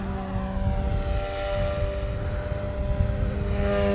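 GooSky S2 200-size RC helicopter flying at high head speed, its direct-drive brushless motors and rotors making a faint, steady hum with several overtones.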